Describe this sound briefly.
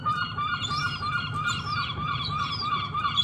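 Seagulls calling outside an open window.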